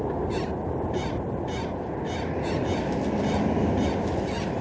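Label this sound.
bird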